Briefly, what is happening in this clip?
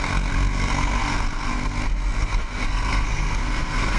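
Racing kart engine heard from the kart itself, running hard at high revs.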